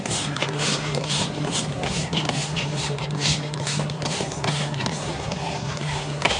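Handheld plastic trigger spray bottle spritzing liquid onto leaves again and again, short hissing sprays about two a second, with a low steady hum underneath.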